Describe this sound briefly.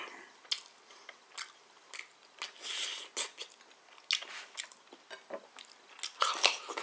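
Close-up chewing, lip-smacking and tearing of a roasted whole chicken eaten by hand: irregular short smacks and clicks.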